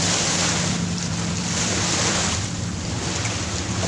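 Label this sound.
ocean waves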